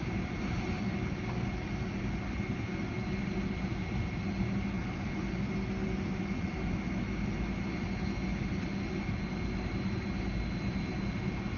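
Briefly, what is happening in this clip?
Steady cabin noise inside a Boeing 757-300 taxiing at low speed: a constant low rumble with the engines' steady high whine over it.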